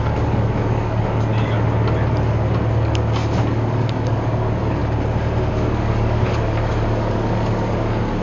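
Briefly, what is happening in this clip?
Twin Scania diesel engines of a patrol boat running hard at high speed, close to 40 knots: a loud steady low drone over the rush of water and wind.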